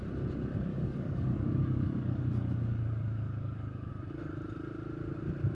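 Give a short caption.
Engine of the vehicle being ridden, running under way with road and wind noise.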